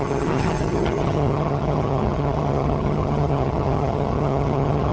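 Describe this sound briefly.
Doors of a Nankai 6200-series train opening at a station.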